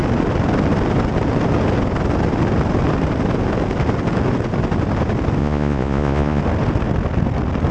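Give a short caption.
Propeller-driven light aircraft's engine running steadily, mixed with wind rushing over the microphone.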